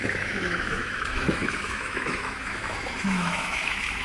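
Water splashing steadily from a fountain, with a single short knock about one and a half seconds in.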